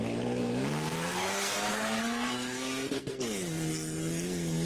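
Toyota FJ Cruiser's V6 on an open, unsilenced exhaust, ear-splitting as it pulls away from a standing start. The revs climb for about three seconds, drop sharply at a gear change, then hold steadier.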